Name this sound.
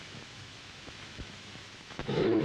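tiger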